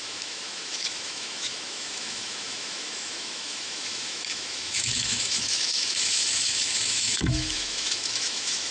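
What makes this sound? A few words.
knife on wood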